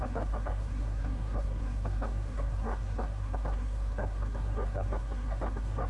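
Rapid, irregular small clicks, several a second, over a steady low electrical hum.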